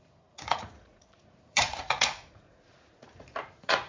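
Scissors and other craft tools being picked up and set down on a desk: three short bursts of clattering knocks, spread about a second apart.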